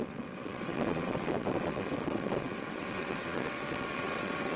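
Motorboat engine running steadily at towing speed, with wind buffeting the microphone and water rushing past the hull. A few sharp thumps, the loudest about one and a half seconds in.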